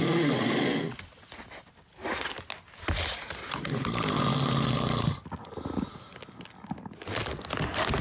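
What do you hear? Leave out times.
A man snoring in his sleep inside a tarp shelter.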